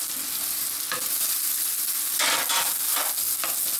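Dhokla pieces sizzling in hot oil in a frying pan, with scrapes and knocks as they are tipped in from a steel plate and stirred with a wooden spatula; the loudest scrape comes about halfway through.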